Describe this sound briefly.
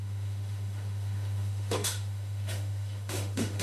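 Pork pieces deep-frying in a wok, the oil sizzling with an even hiss over a steady low hum.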